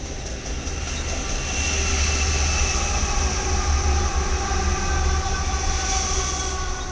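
Diesel locomotives placed mid-train in a double-stack container freight passing close by: a steady engine drone and rumble over rolling wheels on the rails. It grows louder about one and a half seconds in as the units pass, then the stack cars roll on behind them.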